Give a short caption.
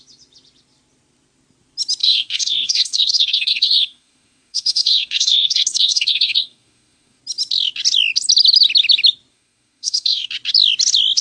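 House wren singing.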